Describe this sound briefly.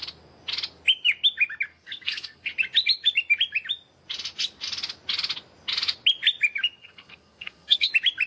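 Decoy bulbul calling from a trapping cage: bursts of rapid, chattering call notes, with single sharp notes between the bursts, repeated over and over as a lure call.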